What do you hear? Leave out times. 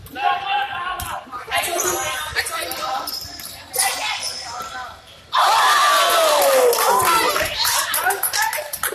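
Basketball being dribbled on a hardwood court, with players' voices echoing in a large gym.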